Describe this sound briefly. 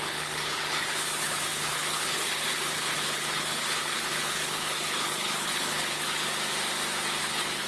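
Engine of a Wood-Mizer LT40 hydraulic band sawmill running steadily, a low, even hum.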